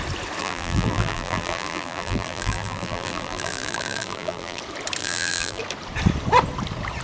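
Water washing along a sailing boat's hull, with two short bursts of rapid mechanical clicking, about three and a half and five seconds in.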